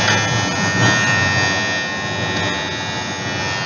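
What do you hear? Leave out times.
Small electric pet hair trimmer buzzing steadily as it clips a Shih Tzu puppy's face and top-knot fur, with a few light clicks.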